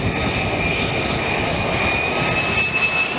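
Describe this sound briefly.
Jet aircraft engine running.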